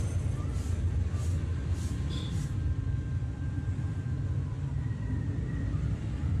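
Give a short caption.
Steady low rumble of passing street traffic, with scattered sharp scrapes and clicks of a broom on concrete.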